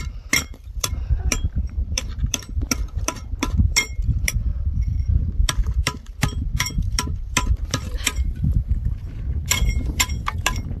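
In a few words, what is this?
tapping on concrete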